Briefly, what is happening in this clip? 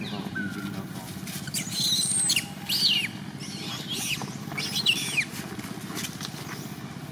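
Outdoor ambience: a steady low hum with a few short, high-pitched chirping calls.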